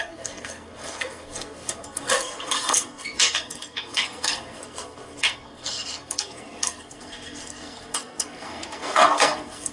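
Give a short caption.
A cable being worked by hand down the drain of a porcelain toilet bowl, giving irregular clicks, clinks and short scrapes against the porcelain.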